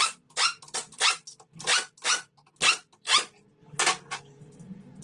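Pneumatic impact wrench running bolts down into an engine block in short rattling bursts, about two a second, stopping near the end; a low steady hum underneath.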